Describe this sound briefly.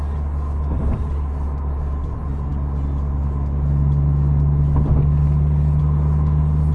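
Inside the cabin of a moving Subaru Impreza 2.0 GX.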